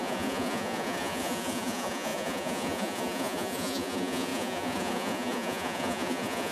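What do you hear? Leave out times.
Alstom AGV high-speed train passing through a station.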